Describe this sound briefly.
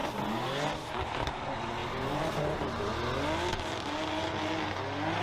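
Drift car engine revved hard again and again while drifting.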